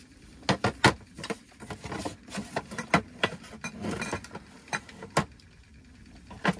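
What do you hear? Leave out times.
Camp gear being handled by hand: soft rustling and scraping.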